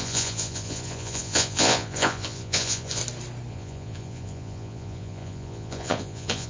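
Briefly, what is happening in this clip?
Scissors cutting and scraping along the packing tape on a cardboard box, in scattered sharp clicks and scrapes.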